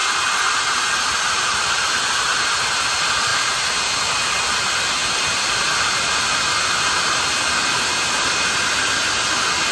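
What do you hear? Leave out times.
Westinghouse J34 axial-flow turbojet running steadily at a constant speed: a loud, even rush of air with a faint high whine, most of the sound in the upper range.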